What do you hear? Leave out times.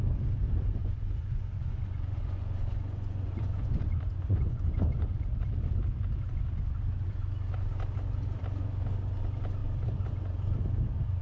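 A small engine running steadily at low speed, a constant low hum, with wind rumbling on the microphone and a few light knocks from the bumpy track.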